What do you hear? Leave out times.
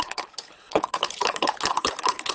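A metal teaspoon rapidly beating raw eggs and sugar into kogel-mogel in a glass mug.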